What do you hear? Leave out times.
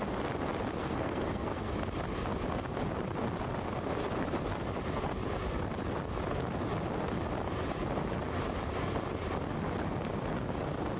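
A small motorcycle riding steadily along an open road: wind rushing over the handlebar-mounted microphone, with the engine running at an even cruise underneath. There are no gear changes or sudden sounds.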